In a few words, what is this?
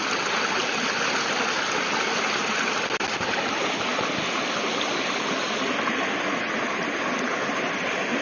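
stream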